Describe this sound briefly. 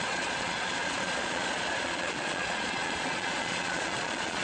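Freight train's loaded flatcars rolling along the rails: a steady rushing of wheels on track.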